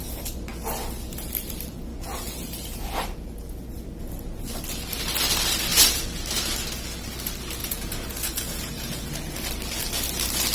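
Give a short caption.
Clear plastic cover sheet on a diamond-painting canvas crinkling and rustling as a wooden stick is scraped across it to smooth it flat and push out air bubbles.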